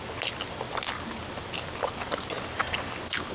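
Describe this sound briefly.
A person chewing bowtie pasta in tomato sauce with Italian sausage.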